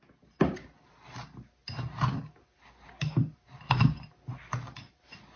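Wire pastry cutter chopping butter into sugar and flour in a small bowl: repeated scraping, clinking strokes of the blades against the bowl, a stroke every second or so starting about half a second in.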